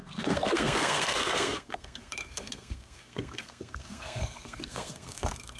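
Water splashing for about a second at a landing net holding a muskie beside the boat, followed by scattered light knocks and clunks of handling in the boat.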